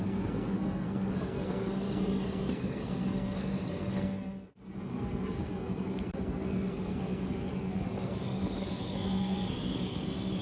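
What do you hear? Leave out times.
Suburban electric train at a station, running with a steady low hum.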